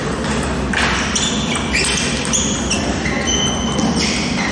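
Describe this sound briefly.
Table tennis balls ticking on bats and tables at many tables across a large hall, in an irregular scatter of short pings, over a murmur of voices.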